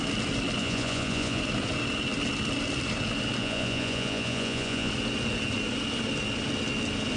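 Electric food processor running steadily at speed, its blade mincing raw chicken chunks in a plastic bowl: a loud, even motor whir with a steady high whine on top.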